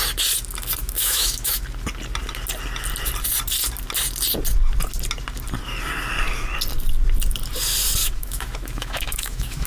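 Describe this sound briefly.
Close-miked chewing and biting of spicy grilled chicken wings.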